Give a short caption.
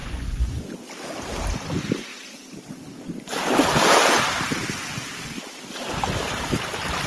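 Harbour waves washing against the waterside in three slow swells.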